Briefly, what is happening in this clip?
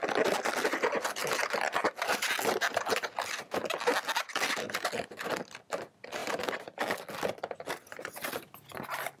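Latex modelling balloons rubbing and scraping against each other as they are twisted together and pulled through, in many short strokes.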